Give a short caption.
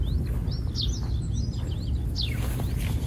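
Small birds chirping again and again over a low steady rumble on an open field.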